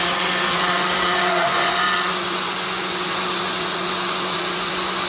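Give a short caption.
CNC 3018 router's 500 W spindle running as a small end mill cuts into aluminium: a steady machining whine.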